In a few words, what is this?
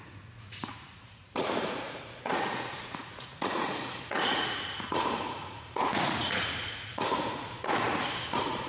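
tennis ball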